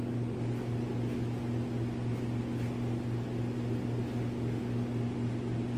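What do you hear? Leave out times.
Steady electrical hum with a fan-like hiss, unchanging throughout.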